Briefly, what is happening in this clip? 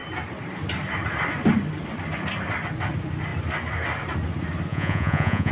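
An engine running steadily under the work noise.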